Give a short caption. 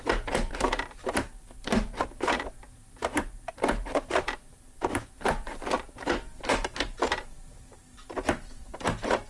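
Orbitouch keyless keyboard being typed on.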